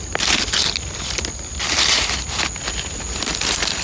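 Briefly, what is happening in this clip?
Dry leaf litter crunching and rustling in irregular bursts, with a few sharp snaps, as someone moves through it and handles the forest floor.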